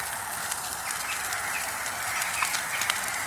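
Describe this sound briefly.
Lamb steaks sizzling on the grill of a small wood-burning bushbox stove, with the fire crackling under them.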